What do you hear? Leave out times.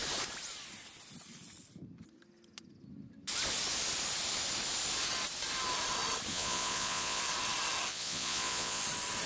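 DeWalt angle grinder with a thin cutting wheel slicing through a Ford Ranger's steel frame rail: a hissing grind over the motor's whine, which wavers in pitch as the wheel bites.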